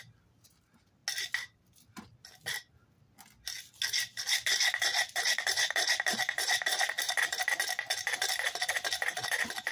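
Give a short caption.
A wooden board rolling a fire-roll tinder roll back and forth against concrete, a rasping scrub.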